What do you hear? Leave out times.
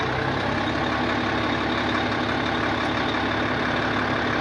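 Volvo L220H wheel loader's six-cylinder diesel engine idling steadily, heard up close at the radiator. The hydraulically driven cooling fan is not running, which is the fault being shown.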